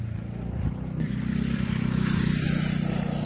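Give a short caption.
An engine passing by.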